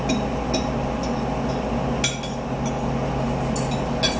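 Metal forks clinking and scraping against dinner plates while eating: scattered sharp clicks, the loudest about two seconds in and a quick cluster near the end.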